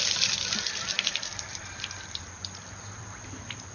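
Ice water streaming and dripping off a drenched person just after a bucketful has been poured over his head, the splash dying away in the first second into scattered drips.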